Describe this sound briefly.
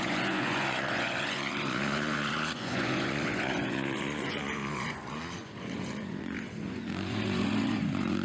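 Honda CRF230 dirt bikes' single-cylinder four-stroke engines racing around a motocross track.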